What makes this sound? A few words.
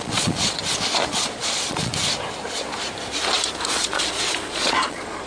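dog digging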